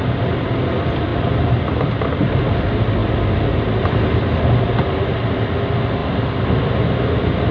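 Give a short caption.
Steady low drone of a vehicle's engine and tyre noise heard from inside the cab while driving at speed.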